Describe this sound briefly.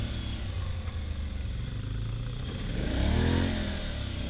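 ATV engine running steadily on the move.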